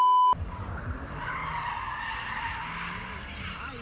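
A loud, steady beep lasting about half a second, then a car's tyres skidding continuously as it spins doughnuts in a burnout, with its engine rumbling underneath.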